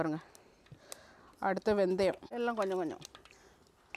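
A woman's voice in three short phrases, with quiet pauses between them.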